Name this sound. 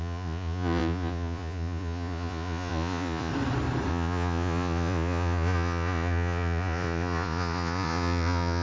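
train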